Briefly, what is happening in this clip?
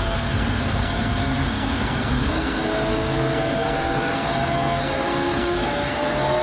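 General Electric F110-GE-100 turbofan starting up on a test stand.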